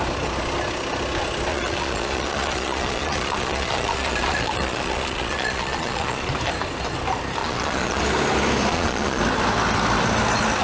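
Shod horses' hooves clip-clopping on an asphalt road as a procession of horses and horse-drawn wagons approaches. A passing vehicle swells louder for a few seconds past the middle.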